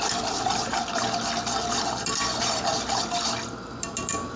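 Wire whisk stirring hot sugar syrup in a metal saucepan: a steady swishing and scraping of the whisk through the liquid and against the pan. It stops about three and a half seconds in, followed by a few sharp taps as the whisk is lifted out.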